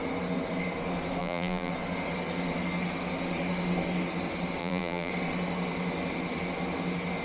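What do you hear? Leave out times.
A steady low mechanical hum.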